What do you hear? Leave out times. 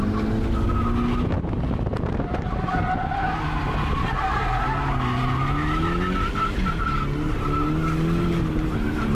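Nissan S13's turbocharged SR20DE four-cylinder engine revving up and down repeatedly while drifting, with the tyres squealing in long, wavering stretches, heard from inside the cabin.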